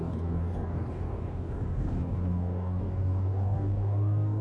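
Exhaust drone of a 2016 Subaru WRX's turbocharged FA20 flat-four with the axle-back mufflers deleted, heard from inside the closed cabin while driving. A steady low drone that climbs in pitch from about halfway through as the car accelerates.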